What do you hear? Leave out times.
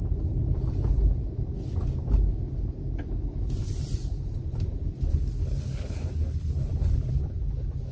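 Steady low rumble of a 2021 Audi A6 driving, heard from inside the cabin: road and tyre noise with the drivetrain. A few faint short hisses sit above it.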